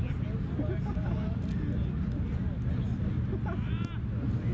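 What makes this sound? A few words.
whistle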